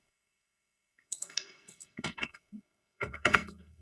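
Typing on a computer keyboard: after about a second of silence, a run of irregular keystroke clicks.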